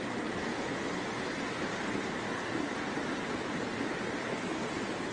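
Muddy floodwater rushing steadily down a village street: a small mountain stream swollen by days of continuous rain and overflowing across the road.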